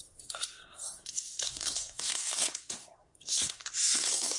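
Plastic film wrapping a new smartphone crinkling and rustling as the phone is picked up and handled, with scattered light clicks and taps; the longest, loudest rustle comes near the end.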